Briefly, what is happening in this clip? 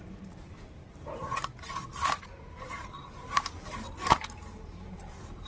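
Scales being scraped off a whole katla fish against a boti blade.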